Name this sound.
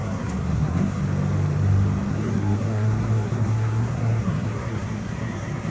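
rumble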